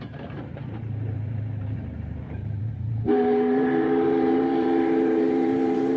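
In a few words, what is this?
horn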